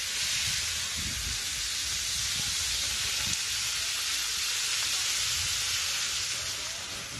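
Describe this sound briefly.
A steady hiss.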